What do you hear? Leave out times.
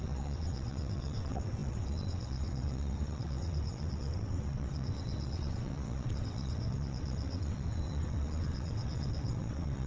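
Night-time insect chorus: crickets chirping steadily, with a regularly repeating pulsed trill over a continuous high ringing. A low steady rumble sits underneath.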